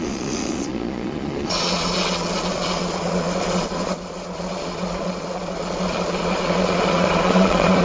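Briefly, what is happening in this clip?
Myford ML7 metal lathe running with a steady hum while a brass rod is parted off, the cutting tool scraping and rubbing against the metal.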